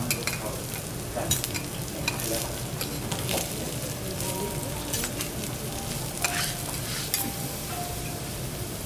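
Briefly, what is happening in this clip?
Food sizzling on a teppanyaki iron griddle, a steady hiss broken by sharp metal clicks and scrapes.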